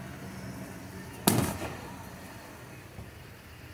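A single aerial firework shell bursts about one and a half seconds in: a sharp boom with a rumbling tail that dies away. A smaller crack comes near the end.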